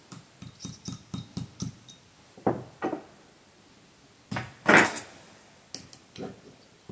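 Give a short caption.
Light clicks and taps of small plastic kit parts and hardware being handled at a workbench.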